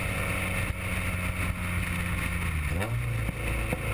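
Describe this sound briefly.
Honda B16A VTEC four-cylinder engine running through a Private Label Racing 4-1 header, test pipe, resonator and SLP Loudmouth muffler to a sidepipe, heard close to the outlet while driving.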